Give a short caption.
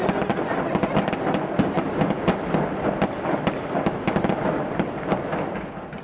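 Fireworks display: a dense, continuous run of bangs and crackles from bursting shells over a steady din.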